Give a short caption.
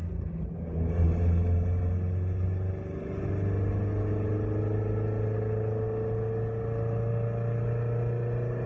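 Honda four-cylinder engine breathing through a PLM V2 megaphone header and open downpipe, heard from inside the cabin as the car does a full-throttle pull.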